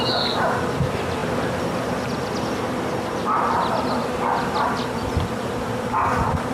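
Honey bees humming steadily around an open hive. A few short rushes of noise and light knocks come through as the frames are handled.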